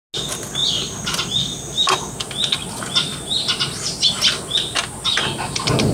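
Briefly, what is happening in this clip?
Small birds chirping over and over, with sharp taps and clicks of a Eurasian jay's beak on nuts and the window sill.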